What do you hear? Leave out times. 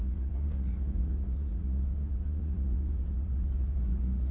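Sydney Trains Millennium electric train running along the track, heard from the driver's cab: a steady low hum under the rumble of wheels on the rails.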